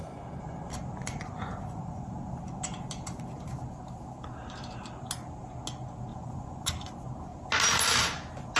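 Light metallic clicks and taps as the stainless whip and the set-screw base of a Wilson 1000 antenna are handled. Near the end come two sharp metal clinks about a second apart, each ringing out briefly.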